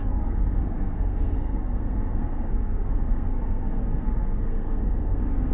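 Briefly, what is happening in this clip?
Steady low rumble of a car's engine and tyre noise while driving, heard from inside the cabin.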